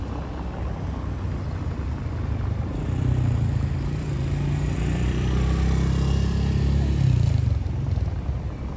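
Street traffic: a motor vehicle's engine running close by, swelling to its loudest in the middle and easing off near the end.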